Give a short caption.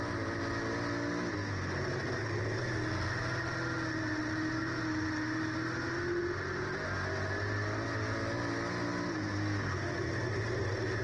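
358 Modified dirt race car's small-block V8 heard from on board at racing speed.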